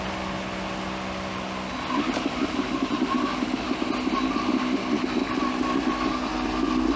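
Electric drive motors of a homemade robotic lawnmower running: a steady hum for about two seconds, then a rougher, rapidly pulsing whir as it drives over the grass.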